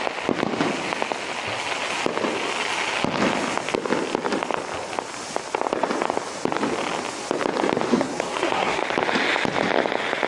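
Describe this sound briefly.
Fireworks display going off continuously: a dense run of sharp pops and bangs over a steady crackling hiss, swelling and easing a few times.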